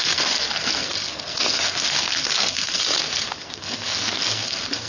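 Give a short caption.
Bubble wrap and a plastic bag crinkling as hands unwrap a parcel, a steady rustle with irregular sharper crackles.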